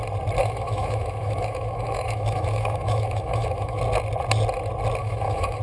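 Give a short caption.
Steady rumble of wind and tyre noise from a road bike climbing a rough, gravelly mountain road.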